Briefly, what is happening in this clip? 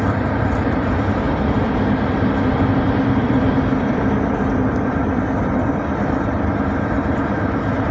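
Steady drone of a car driving at highway speed, heard from inside the cabin: a constant low engine hum under tyre and road noise, with no change in pace.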